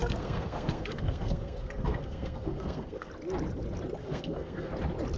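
Water splashing and trickling in a boat's live bait well as a hand reaches in and grabs a baitfish.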